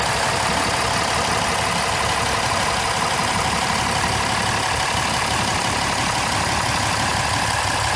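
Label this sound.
truck engine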